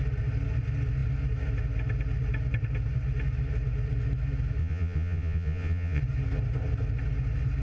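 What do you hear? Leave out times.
Dirt-track race car's engine running at a low, steady speed, heard from inside the cockpit.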